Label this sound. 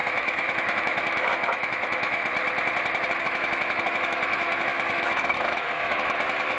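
cut-off saw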